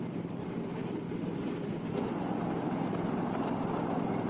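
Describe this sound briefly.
A ride-on 7.5-inch-gauge miniature train rolling along the track with a steady rumble.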